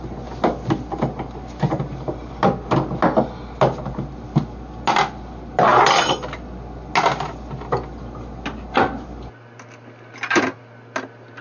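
Repeated metallic clicks and clinks from a reloading press and a Grip-n-Pull bullet puller worked fast, pulling bullets from cartridges, with a short rattle about five and a half seconds in.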